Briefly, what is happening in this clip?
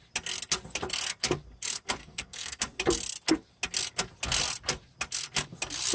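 Ratchet wrench clicking in bursts, turning a Toyota 22R-E engine over by hand with its valvetrain exposed.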